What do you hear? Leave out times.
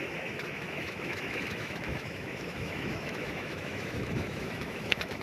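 Steady wash of wind and small waves against a stone sea wall.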